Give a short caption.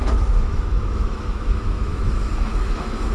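Diesel engines of heavy road-construction machinery, a motor grader with a dump truck and an excavator close by, running steadily in a low rumble, with a few sharp knocks from the working machines.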